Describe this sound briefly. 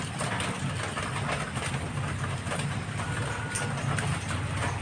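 Kitchen knife scraping and cutting through a whole fish on a stone floor: a run of rough, irregular scrapes and clicks, over a steady low hum.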